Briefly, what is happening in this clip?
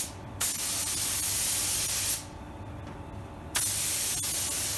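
Compressed-air hiss of a Sata 5000 RP spray gun with a 1.2 mm nozzle spraying clear coat in passes. The hiss cuts off briefly several times between strokes as the trigger is released, over a steady low hum.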